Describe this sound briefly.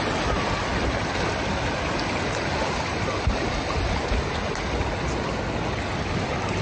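Swollen river in flood rushing past, a steady noise of fast-flowing water.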